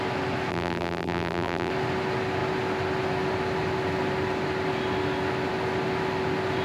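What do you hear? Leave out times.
Four-colour flexographic printing press running steadily as it prints woven sack fabric: a constant machine rush and hum with one steady mid-pitched drone tone through it.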